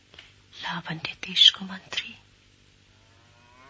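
Radio-drama dialogue: a voice speaks a short phrase about a second in, followed by a lull. Near the end a drawn-out pitched voice-like sound rises in pitch.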